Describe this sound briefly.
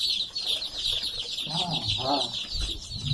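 A brood of day-old desi, FFG and Kuroiler chicks peeping all together in a dense, continuous high-pitched chorus.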